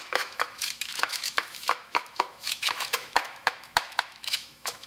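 A metal bench scraper knocking and pressing against logs of cookie dough on a baking sheet: quick, repeated knocks, about three to four a second.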